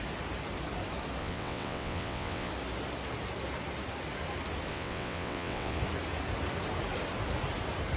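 Heavy rain falling steadily on the covered veranda and the lake during a thunderstorm, with a low rumble building near the end.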